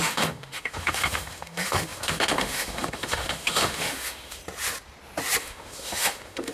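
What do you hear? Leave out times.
Folding camping table with an aluminium frame being taken from its case and opened out: a run of clicks, knocks and rattles from the metal legs and panels.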